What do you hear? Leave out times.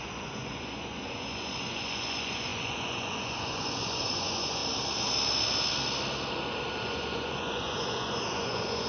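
Single-engine turboprop jump plane coming in and taxiing on the runway.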